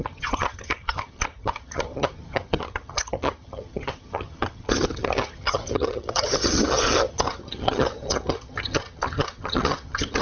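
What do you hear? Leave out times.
Close-miked biting and crunching into the hard shell coating of a frozen ice cream bar, many small crackles as it breaks, with chewing between bites.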